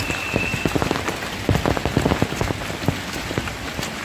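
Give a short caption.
Rain pattering steadily on leaves and wet ground.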